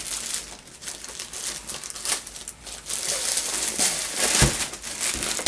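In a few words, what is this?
plastic wrapping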